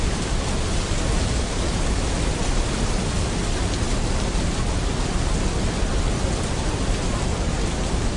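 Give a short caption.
Steady, even rushing noise, like heavy rain or pink noise, at a constant loud level. It is the masking track of a subliminal audio, laid over affirmations that are not meant to be heard.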